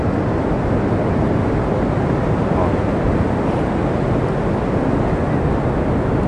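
Steady wash of ocean surf breaking on a sandy beach, with wind rumbling on the microphone.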